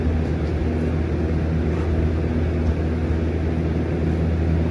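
A steady low mechanical hum from a running motor, made of several even tones, with a few faint clicks over it.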